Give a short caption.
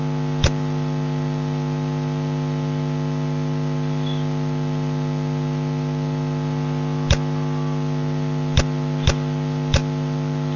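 Steady electrical mains hum with several overtones, broken by seven short sharp clicks of a computer mouse and keyboard spread unevenly through it.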